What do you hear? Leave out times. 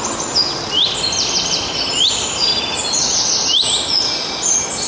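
Small songbirds chirping.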